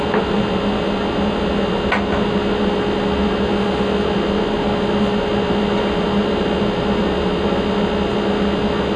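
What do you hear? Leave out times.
Steady hum of shop machinery.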